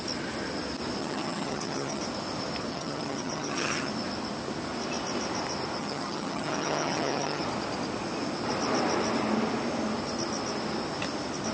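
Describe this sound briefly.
Insects chirping in a steady, evenly pulsed high trill over a low background hum.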